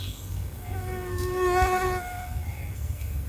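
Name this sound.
fly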